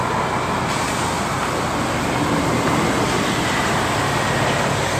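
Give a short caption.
Steady outdoor background noise: an even low rumble and hiss.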